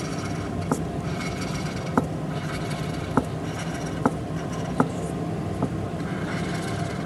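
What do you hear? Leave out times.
Felt-tip marker scratching faintly across paper as lines are drawn, with about seven short, sharp taps of the tip as dots are dabbed on.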